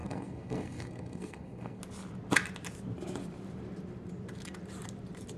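Yellow plastic Kinder Surprise capsule being pried apart by hand. Quiet fumbling and small clicks, with one sharp click about two and a half seconds in as it comes open, then faint crinkling of the paper instruction sheet wrapped around the toy.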